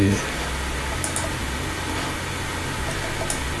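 A few faint computer mouse clicks: two close together about a second in, and one more near the end, over a steady low hum.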